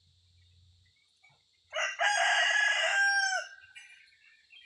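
A rooster crowing once, about two seconds in: a short opening note, then a held call of about a second and a half that drops in pitch at the end. A faint steady high tone runs underneath.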